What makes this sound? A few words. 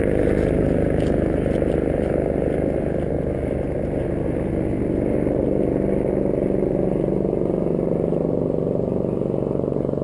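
engine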